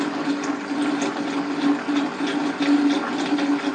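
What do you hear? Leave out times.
Running water with a steady low hum, flecked with fine ticks throughout.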